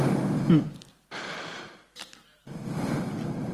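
A person breathing heavily into a close microphone: three long, noisy breaths, each about a second, with short pauses between, the breathing of a dancer still getting his breath back after an improvised dance.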